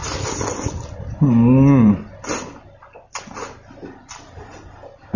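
A man slurping a mouthful of rice noodles, then a short wavering "mmm" hum about a second in, the loudest sound. Wet chewing with several sharp crunchy clicks follows.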